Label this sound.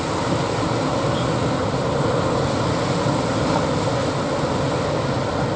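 boat engine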